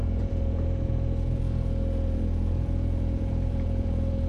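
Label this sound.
outboard motor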